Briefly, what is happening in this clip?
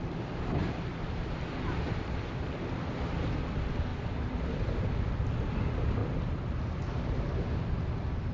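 Boats under power running through choppy surf.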